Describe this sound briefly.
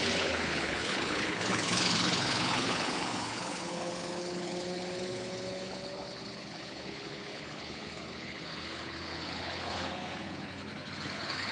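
Classic trucks driving past one after another, their engines pulling away with tyre and road noise. The engine notes glide up and down, and the sound swells as each truck goes by.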